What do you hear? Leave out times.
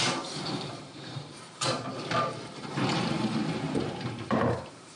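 Reeded-glass sliding doors of a white oak wall cabinet being pushed along their tracks, rumbling as they run. Each push ends in a sharp knock as a door hits its stop, four knocks in all.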